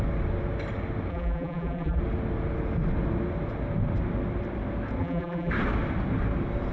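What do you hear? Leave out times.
Container-port machinery running with a steady hum.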